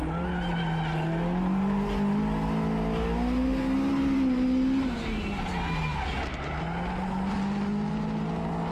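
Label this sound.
car engine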